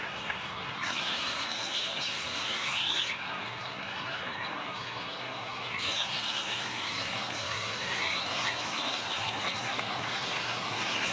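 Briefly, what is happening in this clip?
A large flock of great-tailed grackles calling together as they gather to roost at dusk: a dense, unbroken chorus of many overlapping squeaky rising whistles and chatters.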